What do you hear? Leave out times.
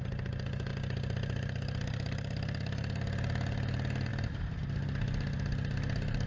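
Harley-Davidson Iron 1200's 1200 cc V-twin engine running steadily as the motorcycle is ridden, over a steady rush of wind and road noise.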